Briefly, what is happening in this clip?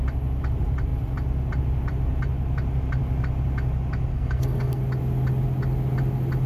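Truck's diesel engine running with a steady drone.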